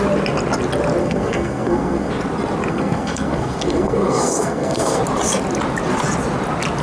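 A person chewing food close to the microphone, with small wet mouth clicks and a cluster of sharper clicks about four to five seconds in.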